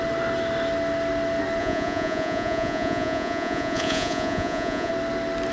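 Steady room hum and hiss with a few fixed tones, with a brief faint scrape about three and a half seconds in as a small toy vehicle is moved across the table.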